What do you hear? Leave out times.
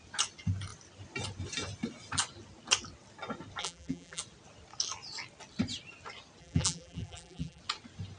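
A man chewing rice and curry with his mouth close to the microphone.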